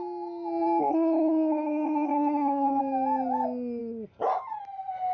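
Dog howling: one long howl of about four seconds that slowly falls in pitch and wavers near its end, then a quick breath and the start of another howl.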